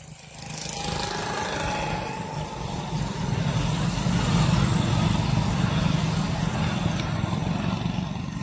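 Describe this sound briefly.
A motor vehicle passing close by.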